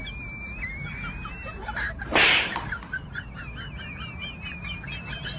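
Bird-like chirping and warbling whistles, with a single loud, sharp hit about two seconds in.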